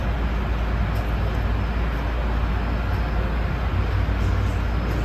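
Steady low hum with an even hiss and no distinct events: background room or machine noise.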